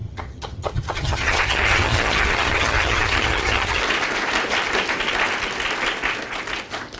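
Audience applauding: a dense patter of many hands clapping that swells about a second in, then thins out and dies away near the end.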